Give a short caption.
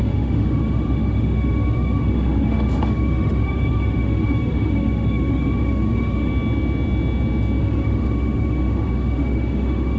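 Boeing 737 MAX 8's CFM LEAP-1B turbofan engines at climb thrust, heard from the cabin over the wing: a loud, steady, deep rumble with a steady high-pitched whine on top.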